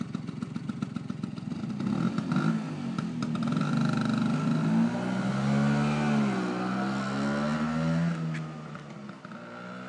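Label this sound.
scooter engine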